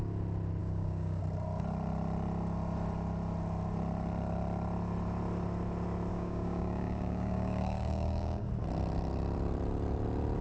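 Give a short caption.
Yamaha Bolt's air-cooled V-twin, fitted with a Bassani exhaust, under way on the road. Its note rises and breaks off several times as it shifts up, and holds steady at cruising speed between the shifts, with wind rush over it.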